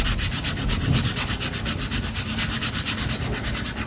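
Felt-tip marker colouring in on paper: a faint, rapid scratching of back-and-forth strokes.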